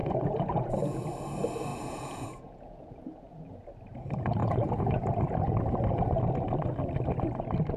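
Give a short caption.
Scuba diver breathing through a regulator underwater: a brief hissing inhale.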